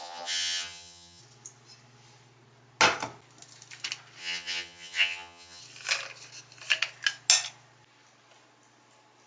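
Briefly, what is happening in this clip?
A pot of curry simmering and bubbling, with utensils clinking and tapping against the pot and dishes.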